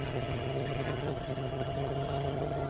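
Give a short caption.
Cabin noise inside a 2011 New Flyer D60LFR articulated bus at freeway speed: the Cummins ISL9 diesel's low drone and a steady drivetrain whine over road and tyre noise. The whine fades early on and a lower one slowly rises in pitch after.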